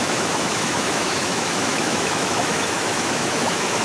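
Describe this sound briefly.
Stream water rushing steadily, a constant even hiss of flowing water.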